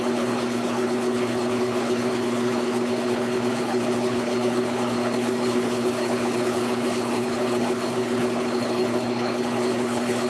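Precision Matthews PM1236T metal lathe running at a steady speed, a constant hum with a couple of held tones, while a titanium ring on an arbor is hand-finished against the spinning chuck.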